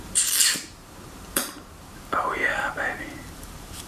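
A man's quiet whispered vocal sounds: a hissing breath about half a second in, a single click a second later, then a short mumbled word.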